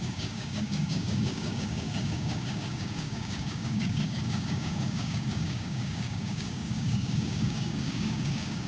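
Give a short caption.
Passenger coaches of a train rolling past close by, their wheels rumbling on the rails.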